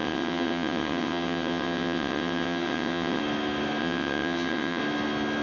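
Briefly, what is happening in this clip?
Airbus A320's IAE V2500 turbofan engines at climb power, heard from inside the cabin: a loud, steady roar with a low drone and a high whine held throughout.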